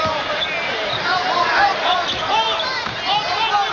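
Basketball game sound: sneakers squeaking sharply and repeatedly on the hardwood court and a ball bouncing, over arena crowd noise.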